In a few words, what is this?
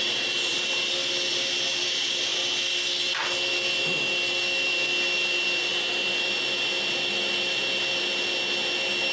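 table saw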